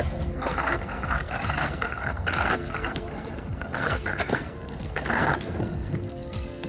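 Skateboard doing freestyle tricks on flat stone paving: the wheels roll and scrape across the tiles in passes, with several sharp clacks as the board's tail and wheels strike the ground.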